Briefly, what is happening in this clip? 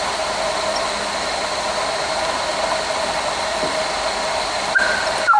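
Birds calling in three bouts of clear, descending whistled notes. The last bout is longer and denser, with several birds' notes overlapping.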